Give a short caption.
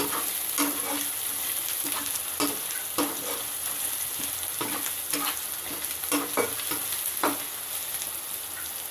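Chopped capsicum frying in oil in a black pan with a steady sizzle.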